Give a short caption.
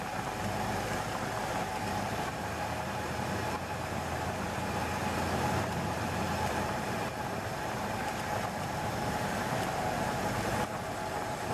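Cessna 182 Skylane's piston engine and propeller heard from inside the cockpit over airflow noise during landing.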